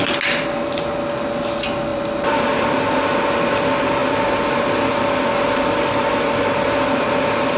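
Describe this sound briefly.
A steady mechanical hum, like a fan or air conditioner.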